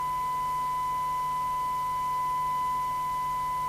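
Steady 1 kHz test tone from an Amstrad CB901 CB radio's receiver: a signal generator's tone being demodulated during a SINAD sensitivity check. It is now a clean sine wave because a replacement 455 kHz filter has been fitted. A faint low hum runs underneath.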